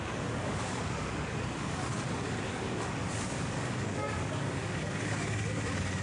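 Steady street traffic noise: vehicle engines rumbling, with a horn sounding in the second half.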